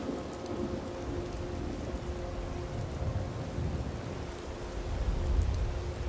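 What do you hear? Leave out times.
Rain and thunder ambience.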